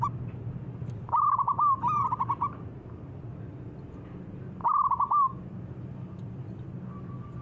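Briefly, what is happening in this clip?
A young local zebra dove (perkutut), thick-voiced, cooing in short bursts of rapid staccato trilled notes.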